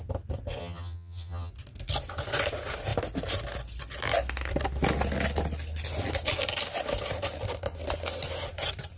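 Paper and card being handled and picked at: irregular crackling, rustling and scratching as a small white card or envelope is worked at with the fingers over a cardboard shipping box.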